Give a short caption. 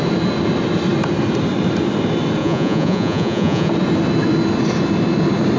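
Steady cabin noise inside a Boeing 777 airliner in flight: a constant rush of engines and airflow with a low hum, and a few faint clicks and rattles.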